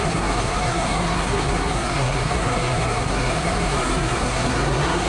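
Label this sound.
bus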